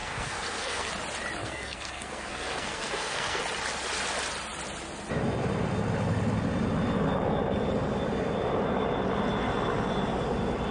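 Harbourside outdoor ambience: a steady wash of wind and water, then, after an abrupt change about five and a half seconds in, a louder low engine rumble with a faint steady high whine, which drops away about a second before the end.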